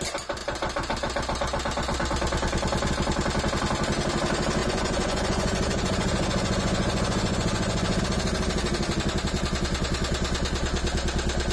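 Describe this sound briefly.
Honda GX160 single-cylinder four-stroke engine, converted to run on HHO gas, starting at once on the recoil pull and running.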